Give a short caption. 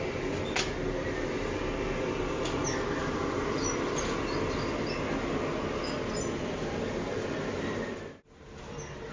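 Rotating-hearth bakery oven for taftoon flatbread running with a steady mechanical rumble.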